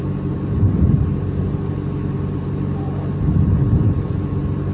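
A steady low mechanical hum, with two brief low bumps about a second in and again around three and a half seconds in.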